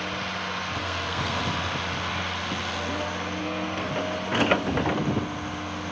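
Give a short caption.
Waryński M-150H tracked hydraulic excavator's diesel engine running while it digs.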